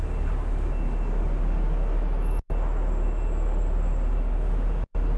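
City bus running, a steady heavy low rumble of engine and road noise. The sound cuts out completely for a split moment twice.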